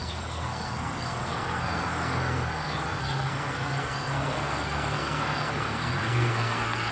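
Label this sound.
insects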